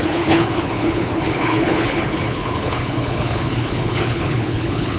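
Shopping cart wheels rolling and rattling steadily over a tiled floor, under a steady hum.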